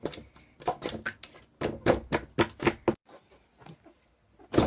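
Slime being squeezed and pressed by hand, making a run of irregular sticky clicks and pops, with the loudest pop near the end.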